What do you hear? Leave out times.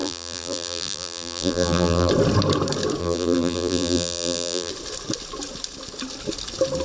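Underwater sound of a scuba diver's regulator exhaling.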